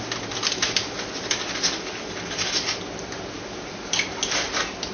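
Metal spatula scraping under a baked redfish fillet in a foil-lined pan, lifting the flesh off the skin: a few short rasping scrapes, the loudest pair about four seconds in.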